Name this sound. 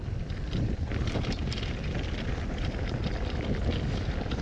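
microphone wind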